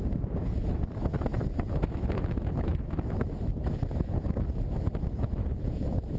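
Wind buffeting the microphone of a camera worn by a skier moving downhill, a loud, steady low rumble, mixed with the scrape of skis sliding over the snow.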